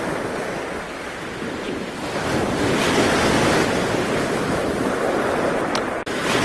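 Ocean surf and rushing water with wind noise on the microphone, swelling about three seconds in and dropping out for an instant near the end.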